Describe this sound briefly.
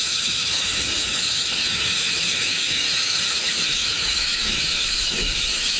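Steam train of vintage coaches passing slowly on a curve: wheels clicking and thumping over the rail joints, with a brief wheel squeal.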